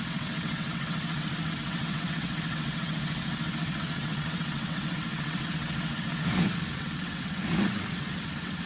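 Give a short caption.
Matchless Silver Hawk's narrow-angle V4 engine idling steadily.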